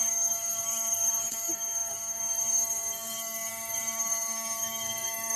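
Small 12-volt DC water pump motor running a model waterfall with a steady electric buzz. It is loud because the motor has no housing of its own. A single click comes about one and a half seconds in.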